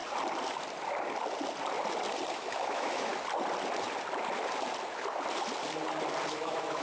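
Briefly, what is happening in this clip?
Creek water rushing and splashing, with irregular splashes through a steady rush.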